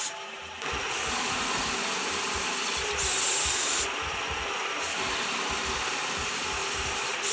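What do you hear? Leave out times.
Metal lathe running while a cordless drill rigged to the top-slide handwheel drives the feed, turning a taper on aluminum round stock.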